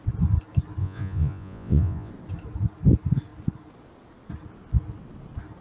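Scattered soft clicks and low thumps at irregular intervals, with no speech.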